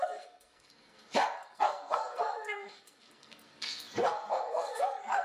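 Short animal calls: two separate ones in the first half, then a quicker run of them in the second half.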